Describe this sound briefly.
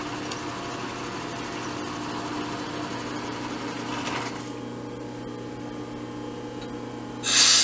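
Milling machine spindle running with a long center drill being fed into a metal part, a steady hum with a few short high squeaks and ticks as it cuts.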